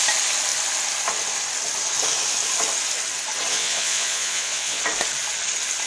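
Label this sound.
frying food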